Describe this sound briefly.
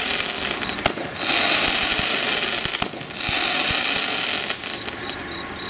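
TNT Hope and Glory consumer firework going off.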